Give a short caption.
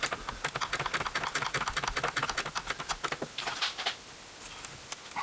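Hand ratchet clicking in long rapid runs as a 10 mm bolt on a power steering line bracket is backed out, with a few single knocks of the tool on metal between the runs.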